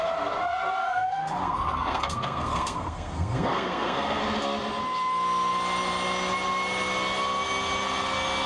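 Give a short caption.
Porsche 911 GT3 Cup race car's flat-six engine, heard from inside the cockpit.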